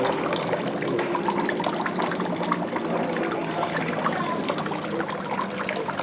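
Spring water trickling out of rock and dripping into a stone basin: a steady, irregular patter of small splashes.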